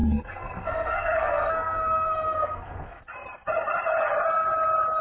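A rooster crowing twice, two long held calls of about two seconds each, the first about a second in and the second about halfway through.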